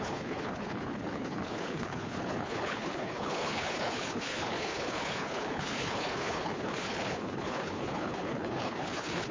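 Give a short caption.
Wind rushing over the microphone of a KTM RC motorcycle being ridden at speed: a loud, steady roar with short gusts of hiss, and the bike's running noise underneath.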